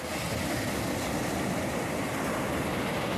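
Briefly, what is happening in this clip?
Small waves breaking on a sandy beach and washing up the shore. The surf swells and eases in turn.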